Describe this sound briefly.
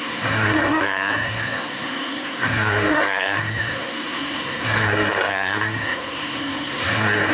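Scratch-built CNC mill's spindle at about 8000 RPM driving a 3 mm single-flute upcut end mill through 5 mm aluminium.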